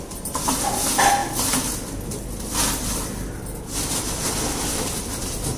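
Dry garden waste rustling as it is dropped and spread into a compost container for a new layer, in several separate rustles.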